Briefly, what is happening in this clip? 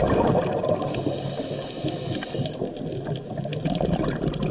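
A scuba diver breathing through a regulator underwater.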